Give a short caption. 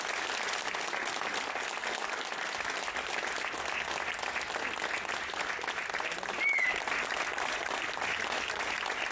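A crowd of mourners gives a long farewell ovation: steady applause from many hands throughout.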